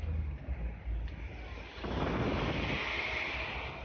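Low engine and road rumble inside a moving GAZelle van, with a louder rushing swell of wind and traffic noise from a little past halfway to near the end.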